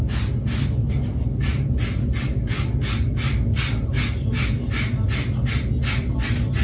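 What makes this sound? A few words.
hairbrush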